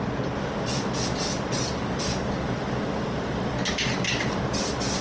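Rust-Oleum camo spray paint in army green hissing out of an aerosol can in short bursts through a stencil: about five quick puffs in the first half, then a tighter cluster of sprays near the end.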